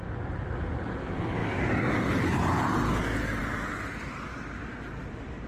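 A car passing on a wet road: the tyre hiss swells to a peak about two and a half seconds in, then fades away.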